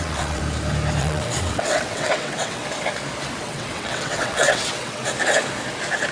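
Pen writing on lined notebook paper: faint, short scratching strokes of the pen tip, the sharpest about four and a half seconds in.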